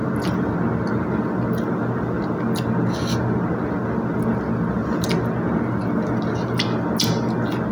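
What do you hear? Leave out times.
Eating sounds: chewing, and scattered light clicks of a plastic fork and spoon against a plastic meal tray.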